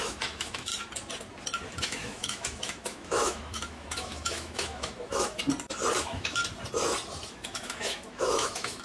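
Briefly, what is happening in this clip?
Spoons clinking against glass cups of soup and chopsticks tapping on a plate, with repeated short slurping and chewing sounds of people eating.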